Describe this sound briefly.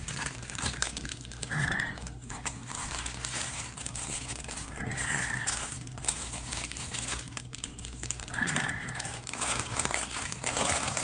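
Plastic packaging bags crinkling and rustling as items are unwrapped and handled.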